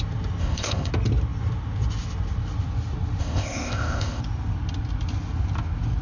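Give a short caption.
Adjustable wrench working the metal fittings of the faucet's water supply lines under a kitchen sink: irregular metal clicks and knocks as the connections are loosened, over a steady low hum.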